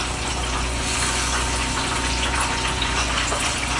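Breaded zucchini sticks frying in hot oil in a pan, a steady sizzle with fine crackles, the oil at medium-high heat.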